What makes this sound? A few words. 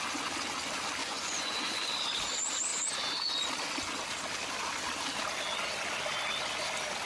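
pouring water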